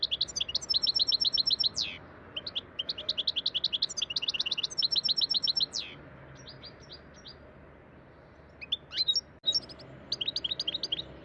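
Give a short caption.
European goldfinch singing in its cage.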